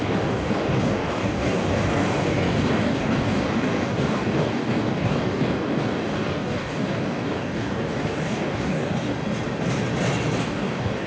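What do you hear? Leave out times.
Double-stack intermodal container cars of a freight train rolling past, their steel wheels running steadily on the rails.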